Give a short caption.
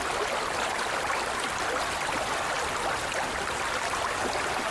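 Steady bubbling and trickling of aquarium water from a rising stream of aeration bubbles, an even hiss with fine crackle that never changes.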